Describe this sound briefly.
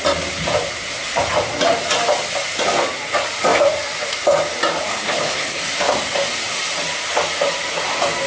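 Food sizzling in an aluminium pot on a portable gas stove while a metal ladle stirs and scrapes against the pot.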